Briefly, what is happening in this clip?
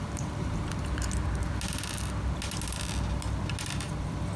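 Plastic Strandbeest kit parts being twisted off their sprue: scattered small clicks and snaps.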